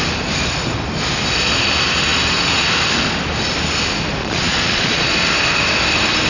Ln., Sec., Beiyi Rd., Xindian Dist., New Taipei City - Sound of construction
Sound of construction
Zoom H4n + Rode NT4
Xindian District, New Taipei City, Taiwan, December 2011